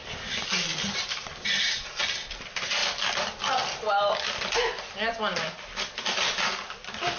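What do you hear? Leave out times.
Tissue paper rustling and crinkling in bursts as a gift bag is unpacked by hand, with voices talking in the room.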